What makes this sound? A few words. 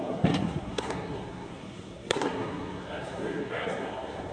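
baseball catch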